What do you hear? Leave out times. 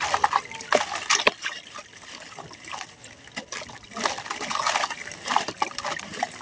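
Wet red sand squeezed and crumbled by hand over a bucket of water, with gritty crackling and clumps splashing and trickling into the water.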